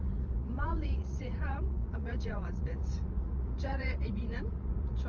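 A woman talking inside a moving car, over a steady low rumble of road and tyre noise in the cabin.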